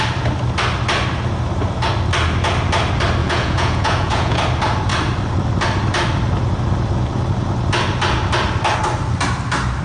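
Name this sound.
car engine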